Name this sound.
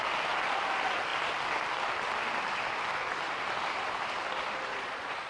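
audience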